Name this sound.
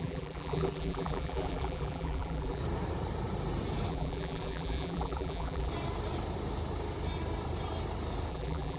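boat engine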